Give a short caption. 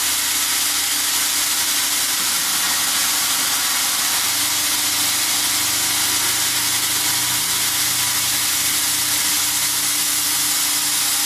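CNC milling of a 1911 slide on a converted RF45 mill.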